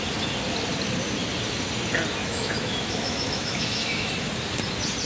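Steady outdoor marsh ambience: an even background hiss with faint, scattered bird chirps and a couple of sharp clicks near the end.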